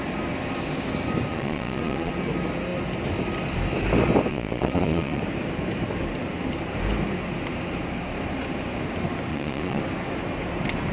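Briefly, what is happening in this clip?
Steady rumble of heavy vehicles and engines with outdoor background noise.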